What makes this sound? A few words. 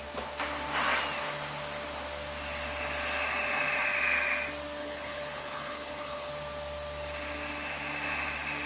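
breathing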